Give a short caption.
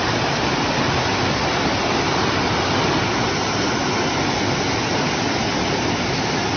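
Rain-swollen stream rushing steadily over a series of small stone cascades.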